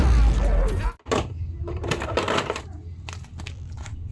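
Film soundtrack with heavy bass, cut off abruptly about a second in. Then irregular light clicks and taps from a plastic Batman action figure being handled.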